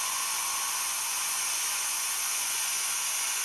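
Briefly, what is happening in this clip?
Lotus LTP5500D air plasma cutter torch cutting through 3/4-inch steel plate: a loud, steady hiss of the plasma arc and air jet.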